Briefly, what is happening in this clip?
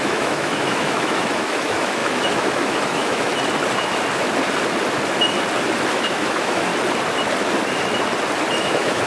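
Creek water rushing steadily over rocks in shallow rapids, with the short, high, repeated 'tink' notes of bell miners (bellbirds) ringing throughout.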